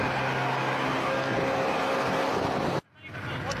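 A boat's outboard motor running at a steady pitch, cut off abruptly about three seconds in.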